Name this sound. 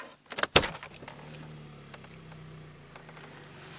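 vehicle engine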